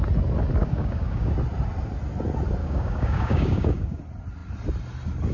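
Wind buffeting the microphone in a snowstorm: a loud, uneven low rumble, with a rushing swell that builds and fades about two and a half to three and a half seconds in.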